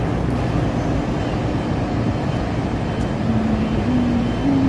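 Steady low rumble of city street traffic. A low hum that shifts in pitch in steps comes in over it in the last second or so.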